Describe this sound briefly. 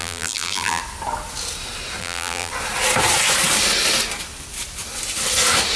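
Old engine oil pouring and dripping into a plastic bucket, with a few knocks from a plastic drain pan being handled.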